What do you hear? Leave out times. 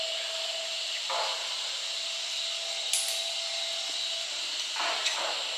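Steady high-pitched drone of insects in a summer forest.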